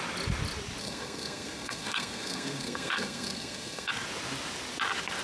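Crickets chirping in a faint, steady, evenly spaced high pulse. About seven short, sharp crunches and crackles stand out louder above it, close by, mostly in the second half.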